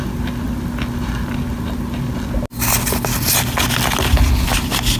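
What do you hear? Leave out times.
Plastic spoon scraping and pressing through baked cornstarch chunks and loose powder in a glass bowl, giving clusters of fine crunching and crackling.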